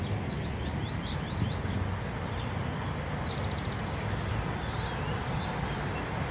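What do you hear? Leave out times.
Birds chirping in short, repeated high calls over a steady low rumble of outdoor background noise.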